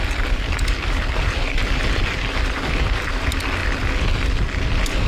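Wind rumbling and buffeting on the camera microphone, over tyre noise from a mountain bike riding fast on a dirt trail.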